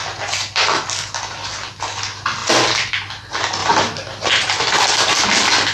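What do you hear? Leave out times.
Cardboard box of Oreo wafer rolls being opened and a plastic-wrapped packet pulled out: rustling and crinkling of card and plastic wrapper.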